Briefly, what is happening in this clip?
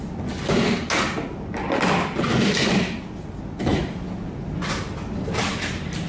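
Handling noises from the unpacking of a plastic toy playset: a few sharp knocks and clatters of hard plastic parts and packaging, with rustling between them.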